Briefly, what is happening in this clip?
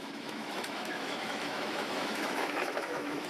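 Old electric tram running on street rails, heard from inside the car: a steady rumble of the wheels on the track with frequent rattling clicks and knocks from the car body.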